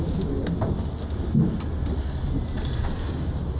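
Meeting-room tone with a steady low hum, a short low voice-like "hm" a little under halfway through, and a couple of faint clicks.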